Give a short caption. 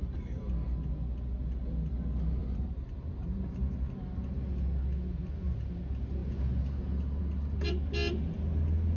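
Road noise inside a moving car's cabin.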